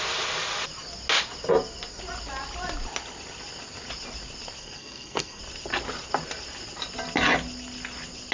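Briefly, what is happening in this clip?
Metal spatula and ladle clinking sharply against a wok about a dozen times, over a steady trilling of crickets and other night insects.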